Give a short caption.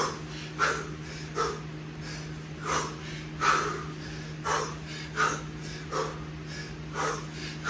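A kettlebell lifter's hard, rhythmic breathing under the sustained effort of 20 kg snatches.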